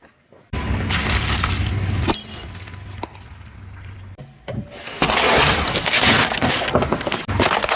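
A car tyre rolling over and crushing brittle plastic and the things inside it: crackling and snapping in two main bursts, one from about half a second in and a longer, louder one over the second half, with a single sharp crack in between.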